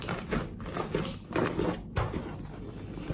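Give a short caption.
Hands kneading and squeezing a large mass of pink slime thickened with shaving foam: a continuous stream of wet squishes and irregular small crackles and pops.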